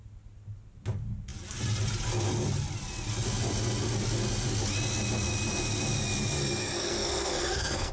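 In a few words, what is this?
drill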